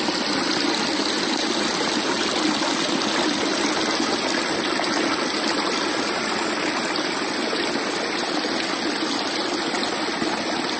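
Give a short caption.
Small brook trickling and splashing over stones, with water spilling over the rim of a wooden trough.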